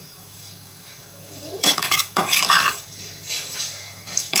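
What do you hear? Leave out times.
A metal spoon clinking and scraping against dishes as a thick, blended spice paste is spooned out onto chicken.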